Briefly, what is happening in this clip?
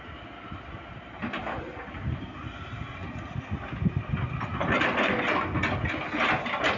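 Tata Hitachi 210 crawler excavator's diesel engine running under working load.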